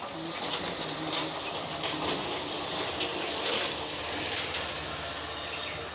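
Water poured out of a small hand-held metal pot, splattering onto leaves and the ground below, with a few sharp clicks.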